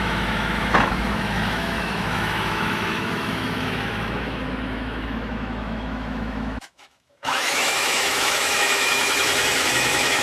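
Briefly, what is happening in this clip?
Diesel engines of a Bobcat compact excavator and a dump truck running steadily while the excavator loads spoil, with a few sharp clanks. After a cut, an electric drill whines steadily as it bores a drain hole through a thick stone wall.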